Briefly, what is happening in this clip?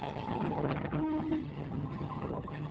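Electric multiple unit local train passing close by, its wheels clattering over the rails.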